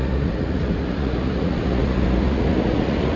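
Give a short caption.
Steady noise of traffic on a rain-wet street, with wind buffeting the microphone.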